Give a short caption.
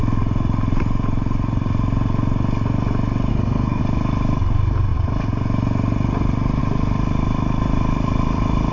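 Motorcycle engine running steadily on the move, its low note dropping out briefly several times as the throttle eases off.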